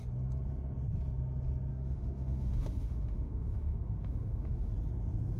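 2020 Nissan Altima S's 2.5-litre four-cylinder engine and CVT pulling the car away from a standstill to about 24 mph, heard inside the cabin. The engine hums at a low, near-steady pitch under a layer of road rumble.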